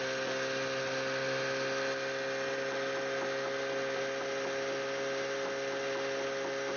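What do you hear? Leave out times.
A motor or engine running at a constant speed, a loud, steady hum and whine over a hiss.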